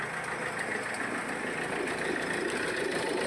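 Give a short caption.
Mahindra XUV500 engine idling with a heavy rattling, vibrating 'ghar-ghar' noise from the accessory belt drive, growing steadily louder. The noise comes from a belt tensioner broken in two and a torn drive belt.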